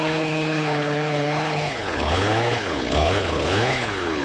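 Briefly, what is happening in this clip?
Long-bar gas chainsaw at full throttle cutting down through a stack of cedar slabs.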